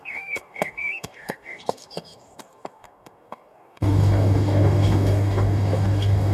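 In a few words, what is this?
horse hooves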